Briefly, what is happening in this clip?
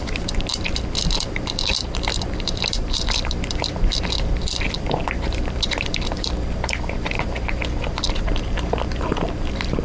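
A cat eating dry kibble from a plastic bowl.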